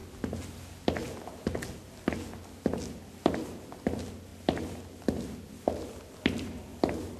Footsteps stone + sneaker
High sneakers on a stone floor with a nice large reverb. Men walking. Foley for stone, rock, concrete, cement, hard floor of a big room. Mono recorded with sgh-6 on h5.
cement, concrete, feet, floor, foley, foot, footstep, footsteps, ground, hard, rock, step, steps, stone, walk, walking